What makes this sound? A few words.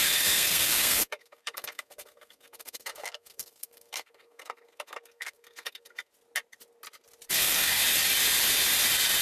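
cordless drill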